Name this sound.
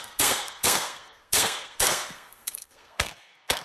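pistol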